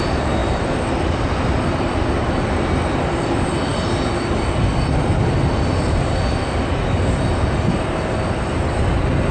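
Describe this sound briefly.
Steady rumbling noise of an arriving Airbus A330-200 airliner's jet engines, with no sharp events.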